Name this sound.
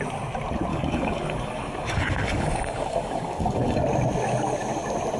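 scuba bubbles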